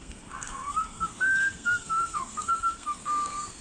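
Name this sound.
whistling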